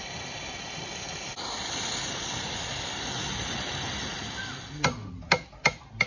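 Gas torch flame hissing steadily as it heats a rusted castle nut on a gearbox shaft to free it. About four and a half seconds in, it gives way to five sharp ringing metal knocks in quick succession as a steel rod is worked against the nut.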